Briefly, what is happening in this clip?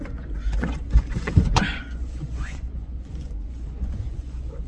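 Paper tissues rustling and crinkling as they are handled.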